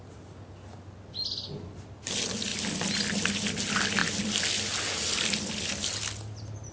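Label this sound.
water splashing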